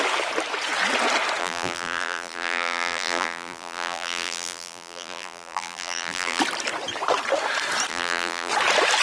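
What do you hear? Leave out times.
Water splashing and lapping around an inflatable rubber boat as it is rowed, the oars dipping into the water.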